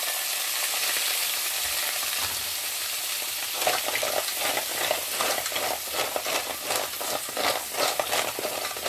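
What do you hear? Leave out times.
Snails in their shells tipped into a hot aluminium pot and sizzling.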